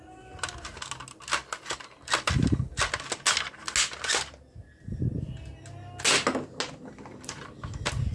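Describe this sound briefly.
A plastic toy pump-action gun being pumped and fired over and over: sharp plastic clacks and snaps.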